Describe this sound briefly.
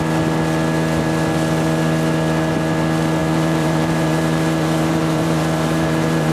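Boat's outboard motor running at a steady cruising speed, heard from aboard as a constant-pitched drone over a steady rush of water and wind.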